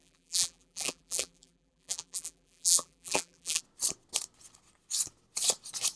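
A small stack of Tarot of a Moon Garden Major Arcana cards being shuffled by hand: a string of short, papery swishes, unevenly spaced at about two to three a second.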